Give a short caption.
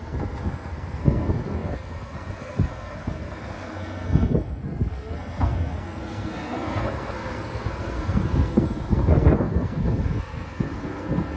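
A large engine running steadily, with irregular knocks and rattles over the rumble.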